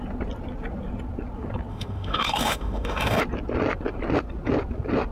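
Close-miked mouth sounds of someone eating spicy instant noodles and sausage. There is a short loud burst of mouth noise about two seconds in, then steady wet chewing at about two chews a second.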